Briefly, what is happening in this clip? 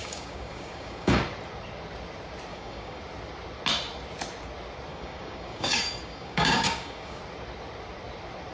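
Scattered knocks and taps of kitchen handling, such as utensils and food being worked on a board or plate.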